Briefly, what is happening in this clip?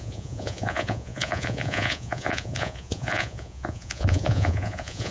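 Hands crushing and crumbling pressed chunks of chalky white powder, with soft crunches and crackles coming in irregular bursts.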